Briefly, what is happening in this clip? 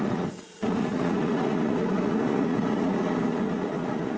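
Homemade propane foundry burner made from pipe with a flared nozzle, running with a steady rushing roar of burning gas.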